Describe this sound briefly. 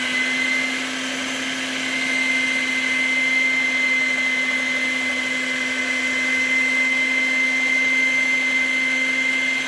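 A few light knocks and clicks as flour is tipped from a glass bowl into the batter.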